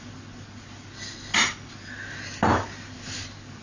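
Two sharp knocks about a second apart, a wooden rolling pin striking the worktop while chilled shortcrust dough is rolled out.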